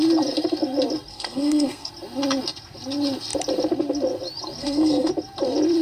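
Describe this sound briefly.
Pigeons cooing.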